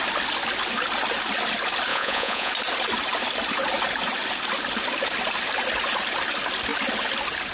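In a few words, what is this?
stream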